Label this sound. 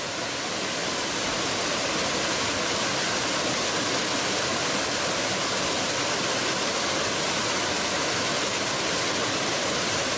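river rapids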